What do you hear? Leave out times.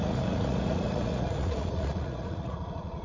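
Kawasaki Brute Force 750 ATV's V-twin engine running as it is ridden.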